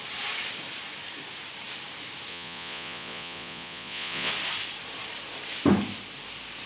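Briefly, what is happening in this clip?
Tofu deep-frying in a large wok of hot oil.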